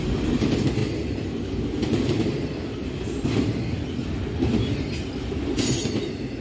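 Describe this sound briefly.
Freight train cars rolling past, their wheels clattering over the rail joints in a steady rhythm, with a couple of brief high-pitched wheel squeals.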